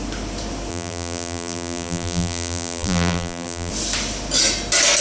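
Ice cream being scooped at a display freezer: a steady hum of the refrigeration, then a single sharp knock about three seconds in, and near the end a run of scraping and clattering as the metal scoop works the tub and the ice cream goes into a paper cup.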